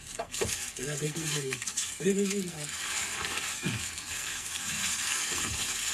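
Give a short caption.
Small red onions (shallots) tumbling and rattling out of cut-open mesh sacks onto a sack on the ground.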